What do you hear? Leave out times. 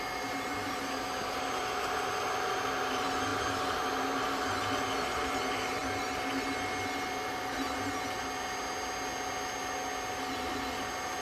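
A 3D printer standing idle with its heated bed on, its fans running with a steady hum and a thin high whine that comes and goes.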